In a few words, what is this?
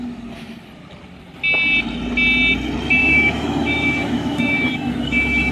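wheel loader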